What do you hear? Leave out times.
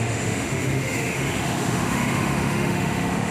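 City street traffic noise.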